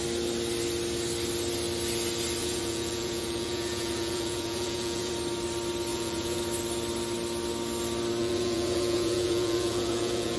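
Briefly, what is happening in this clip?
Hydraulic scrap-metal baler's power unit running: electric motors driving hydraulic pumps give a steady hum with a steady whine.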